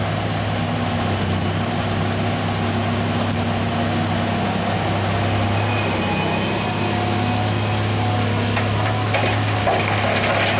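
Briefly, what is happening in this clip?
Caterpillar 345B L hydraulic excavator's diesel engine running steadily as the machine works, its note shifting as it digs and swings to load the dump truck. The Cat 740 articulated dump truck's engine runs alongside it.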